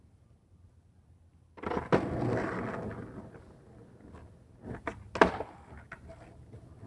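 Skateboard dropped onto asphalt with a sharp clack about one and a half seconds in, its wheels rolling loudly and fading as it moves off, then several sharp clacks of the board on the pavement a little past the middle, the loudest one among them.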